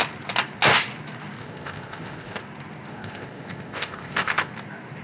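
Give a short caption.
Plastic parcel wrapping and bubble wrap being handled and torn open: irregular crinkling with sharp crackles and snaps.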